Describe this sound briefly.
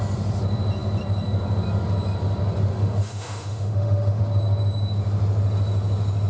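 The rear diesel locomotive of a loaded coal train passes and pulls away, its engine droning steadily, with faint wheel squeal from the curve.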